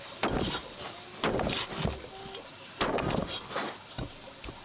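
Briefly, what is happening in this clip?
Water splashing and sloshing in irregular bursts over a steady hiss.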